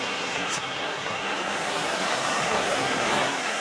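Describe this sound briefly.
Freight trains rolling by: steel wheels clattering over rail joints and the rumble of the cars, in several short passages that change abruptly.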